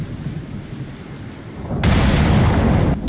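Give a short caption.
Thunder: a low rumble that dies down.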